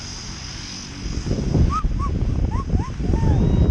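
Wind buffeting the camera microphone, rumbling and gusting louder from about a second in, with several short rising-and-falling high calls over it in the second half.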